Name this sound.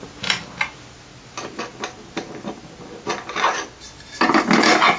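metal hardware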